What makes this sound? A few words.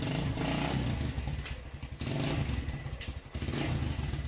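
motorcycle exhaust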